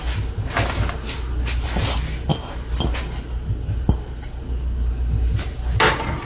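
A ceramic bowl and a stainless steel serving bowl clinking and tapping as mashed dried-fish bhorta is scraped out by hand, with a sharp louder clink about five and a half seconds in before the sound cuts off.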